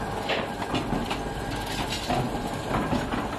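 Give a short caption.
Clay roof-tile press machinery running, with a steady drone and constant irregular clanking and knocking of the moving moulds.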